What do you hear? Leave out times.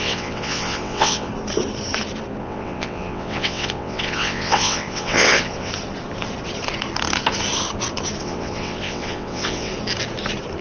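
Pages of an illustrated book being handled and turned: scattered soft paper rustles and scrapes.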